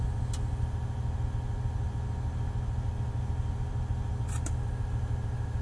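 Caterpillar 980M wheel loader's diesel engine idling steadily, a low even rumble heard inside the cab, with a couple of brief clicks.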